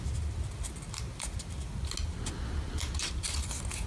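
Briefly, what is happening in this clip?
Paper cut-outs of textured card rustling and ticking as hands handle and line them up.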